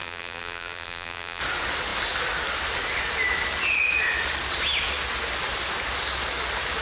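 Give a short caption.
Steady rushing and splashing of a small waterfall cascading over rocks into a stream.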